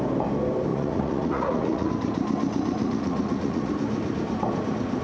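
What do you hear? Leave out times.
Enshu Railway 30-series electric train moving slowly past at close range: a steady hum from its motors and electrical equipment, with a few separate clacks from the wheels.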